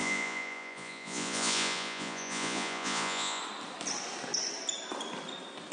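Volleyball rally in a large sports hall: the ball is struck by hands and bounces, with knocks echoing through the hall. Short high squeaks, like sports shoes on the wooden floor, come during the middle of the rally.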